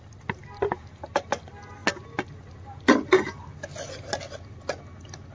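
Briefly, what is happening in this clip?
Metal spoon clinking and scraping against metal, as boiled potato pieces are pushed off a steel plate into a metal pot and stirred into the gravy. Irregular taps and scrapes.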